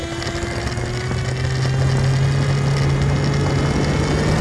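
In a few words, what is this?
model airplane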